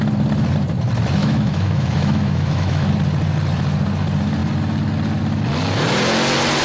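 Two alcohol-burning monster truck engines running at the start line, the pitch wavering up and down as the throttle is worked. About five and a half seconds in they go to full throttle for the launch: the pitch climbs and a broad rushing noise comes in.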